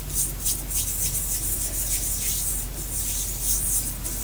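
Fingertips rubbing BB cream into the skin of the face, a faint soft rubbing in quick repeated strokes.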